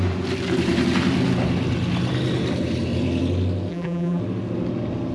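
A car engine running at a steady pitch, easing off slightly in loudness over the last second and a half.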